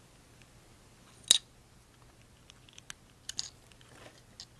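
Small plastic LEGO pieces clicking as they are handled and pressed together. One sharp snap comes about one and a half seconds in, then a scatter of lighter clicks near the end.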